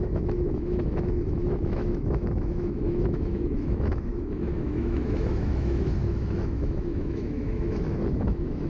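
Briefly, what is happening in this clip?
Wind rushing over the microphone of a camera on a moving bicycle, with a steady hum from the tyres rolling on asphalt that sinks slightly in pitch over time.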